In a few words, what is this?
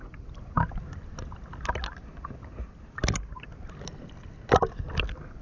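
water splashing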